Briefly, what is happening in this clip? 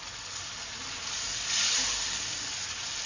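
Beef pieces in a spiced onion masala sizzling and frying in oil over high heat, stirred and turned with a spatula.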